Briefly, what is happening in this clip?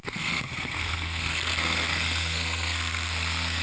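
Propeller-driven jump plane's engines droning steadily through the open side door, with wind rushing past.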